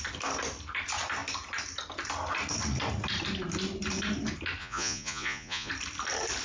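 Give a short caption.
Puppies playing with and chewing a rattling toy: irregular rustling, clicking and rattling, with a few short low puppy whines.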